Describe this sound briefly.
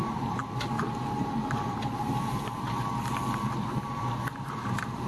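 Boat motor running steadily with a low hum, a few light clicks over it.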